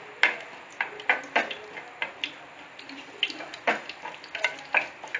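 Mustard and cumin seeds with slit green chillies spluttering in hot oil in a frying pan. Irregular sharp crackles and pops sound over a low sizzle, the tempering stage, where the seeds burst in oil that is hot enough.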